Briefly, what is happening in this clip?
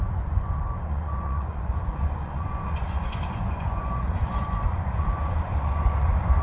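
Distant low jet rumble from an Airbus A350-900's Rolls-Royce Trent XWB engines at take-off thrust, swelling as the airliner lifts off and climbs.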